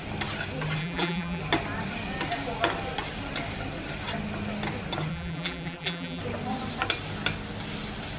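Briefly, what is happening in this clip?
Meat sizzling on a tabletop grill, with frequent light clicks of tongs and utensils against the grill and dishes.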